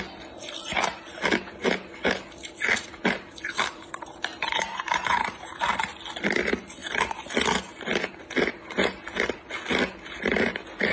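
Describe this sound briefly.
Hard clear ice cubes being bitten and crunched between the teeth close to the mouth.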